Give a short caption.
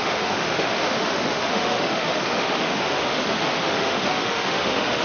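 Waterfall falling into a rock pool: a steady, even rush of water.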